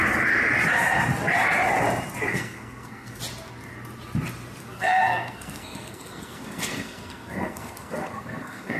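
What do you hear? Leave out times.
Several puppies yapping and growling in play as they wrestle, in bursts.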